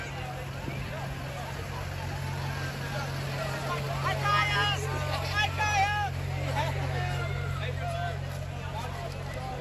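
A pickup truck's engine running steadily at a crawl as it passes close by, under the chatter of a street crowd. Several voices call out loudly about halfway through.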